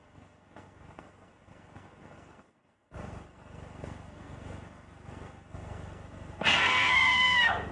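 A woman's loud scream, held about a second and falling away at the end, followed by short wailing cries, over the hiss and crackle of an early-1930s film soundtrack.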